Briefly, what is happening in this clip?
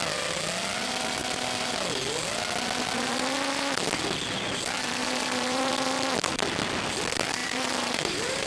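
5-inch FPV quadcopter's 2205 2300 kV brushless motors and props whining in flight, the pitch rising and falling constantly with the throttle.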